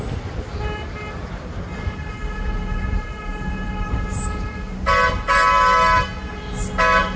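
Vehicle horn blown three times over a steady low engine and road rumble: a short blast about five seconds in, a longer one of nearly a second right after, and another short one near the end.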